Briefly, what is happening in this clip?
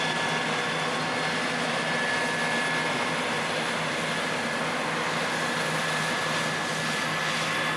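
Case IH 6130 Axial-Flow combine harvesting soybeans: a steady drone of engine and threshing machinery that grows louder as the combine approaches.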